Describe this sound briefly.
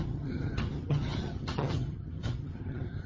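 A steady low hum fills the room, with scattered light clicks and knocks from footsteps and handling.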